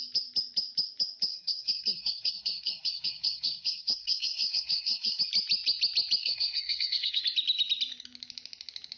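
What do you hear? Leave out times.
Lovebird's ngekek.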